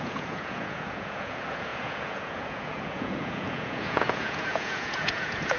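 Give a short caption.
Wind on the microphone over choppy river water lapping at the bank.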